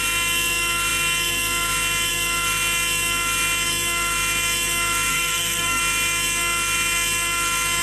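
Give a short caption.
Small geared DC motor whining steadily as it turns the lead screw of a miniature screw cylinder, slowly pushing the rod out.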